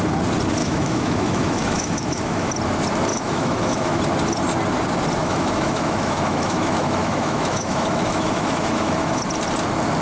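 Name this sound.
airliner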